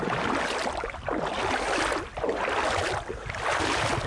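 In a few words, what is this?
wading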